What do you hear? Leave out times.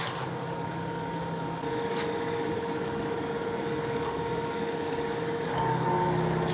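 Hydraulic forging press running with a steady motor hum whose tone changes several times as the ram works the steel, over irregular metallic clanks and clinks of tongs and the hot steel billet against the dies.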